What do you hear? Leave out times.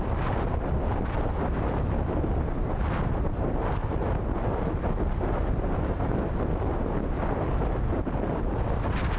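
Loud, steady wind buffeting on a helmet-mounted camera's microphone during a mountain-bike ride, over the rumble of tyres on a dirt trail, with a few sharper clatters from bumps.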